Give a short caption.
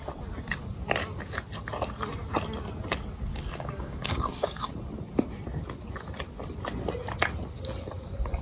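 A person chewing a mouthful of pizza close to the microphone: faint, irregular crunchy clicks of chewing.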